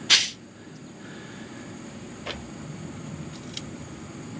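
A short, sharp hiss of compressed air as the compression gauge's release valve is pressed, bleeding off the pressure held in the gauge line. Later come a couple of light clicks as the tester's hose and fittings are handled.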